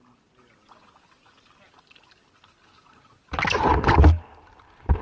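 Water sloshing and splashing against the camera's housing at the surface of shallow water: a sudden loud rush about three and a half seconds in after a quiet stretch, then a single knock about a second later.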